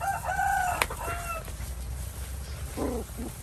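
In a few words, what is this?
rooster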